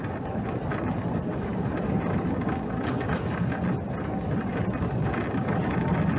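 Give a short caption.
Historic N3 tram under way: steady running rumble and rattle of the car body and wheels on the rails, with a whine from the traction motors and gears that climbs slowly in pitch as the tram gathers speed.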